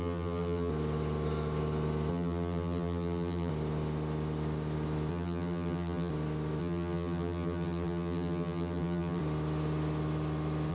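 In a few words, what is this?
aircraft engine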